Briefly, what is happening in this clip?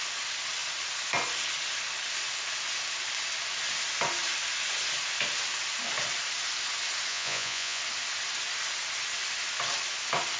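Chicken pieces sizzling in a hot skillet, with a steady frying hiss.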